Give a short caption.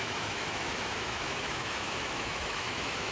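Steady rush of water pouring over a dam, a constant loud noise with no breaks.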